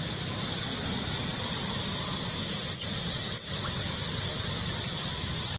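Steady high-pitched drone of insects such as cicadas or crickets, with two short, sharp chirps that fall in pitch about three seconds in, half a second apart. The sound cuts out just before the end.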